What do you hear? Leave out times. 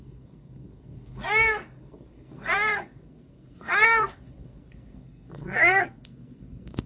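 Bengal cat meowing over and over.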